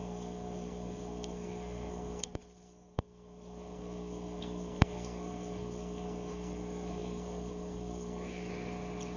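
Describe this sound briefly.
Steady hum of a running aquarium pump, with a light watery hiss.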